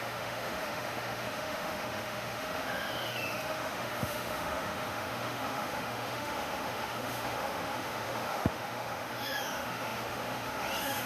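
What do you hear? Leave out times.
Young kittens mewing.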